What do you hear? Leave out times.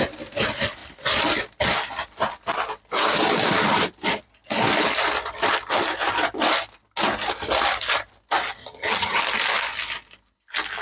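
Aluminium foil crinkling and crackling as it is folded and pressed around a joint of meat, in loud irregular bursts with short pauses between.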